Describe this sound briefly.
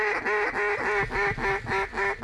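Duck call blown in a hen-mallard quacking series.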